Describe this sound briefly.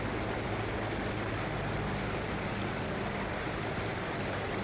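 Fast-flowing river water rushing steadily over a shallow riffle, with a steady low hum underneath.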